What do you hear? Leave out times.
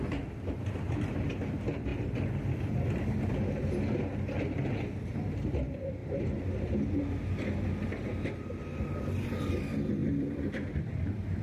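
Heavy diesel machinery running steadily: a low engine drone with a rattling, clattering texture.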